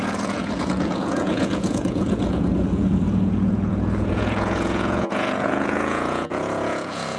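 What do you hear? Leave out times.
Lola T70's V8 engine running at low speed, a steady loud hum.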